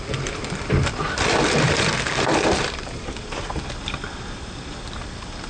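Soft rustling and handling noise, with one light click, as small die-cast toy cars are picked up and set down.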